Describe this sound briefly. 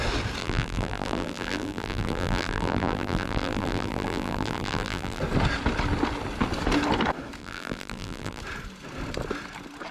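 Trek Rail electric mountain bike running fast down a rough dirt and loose-stone trail: tyres rumbling and crunching over rocks, with constant knocks and rattles from the bike over the bumps, and wind buffeting the microphone.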